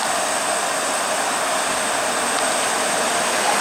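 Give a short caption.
Steady mechanical drone of machinery running.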